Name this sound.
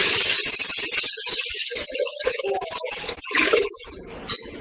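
water pouring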